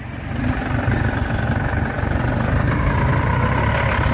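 Compact tractor engine running steadily and low-pitched, growing louder over the first second as the tractor drives closer; a faint higher whine joins about three seconds in.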